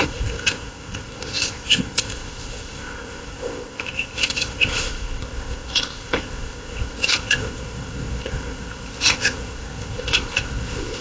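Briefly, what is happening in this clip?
Whittling knife slicing into a butternut wood blank. Each stroke is a short, crisp snick as a chip comes away, about a dozen cuts at irregular intervals.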